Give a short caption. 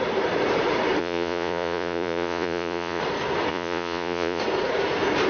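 BCNA covered freight wagons rolling past in a steady, loud rumble, wheels clacking over the rail joints.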